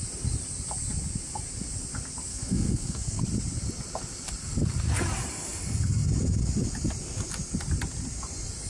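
A steady, high insect chorus, with low rumbles of wind and handling on the body-worn microphone; about five seconds in, the swish of a casting rod.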